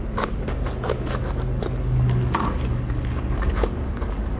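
Small scissors snipping through a cardboard product package, a run of irregular sharp snips with rustling of the packaging. The sound cuts off suddenly near the end.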